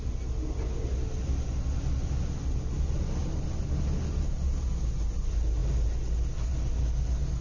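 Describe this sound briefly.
A sleeper bus driving, heard from inside the cabin: a steady low engine and road rumble with a constant hiss over it, and a horn sounding faintly now and then.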